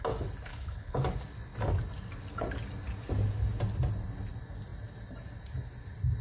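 Wooden spatula stirring chunks of beef, snail and stockfish in a granite-coated pot, knocking and scraping against the pot roughly every 0.7 seconds.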